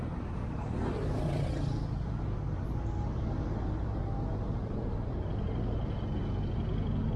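A car driving on city streets: a steady low rumble of engine and road noise, with a brief swell of hiss about a second in.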